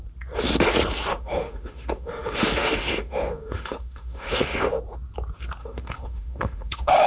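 A man blowing out hard breaths through rounded lips, about five hissing 'hoo' exhales roughly two seconds apart, to cool a mouth still burning from extremely spicy stir-fried noodles. Small mouth clicks fall between the breaths.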